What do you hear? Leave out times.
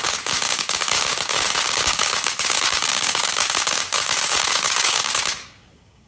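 Consumer ground fountain firework spraying.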